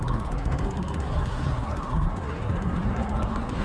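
Bicycle rolling along, with a low rumble of tyres and wind and a fast, even ticking of the rear hub's freewheel as it coasts.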